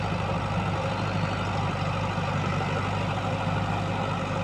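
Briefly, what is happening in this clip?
JCB 3DX backhoe loader's diesel engine running steadily.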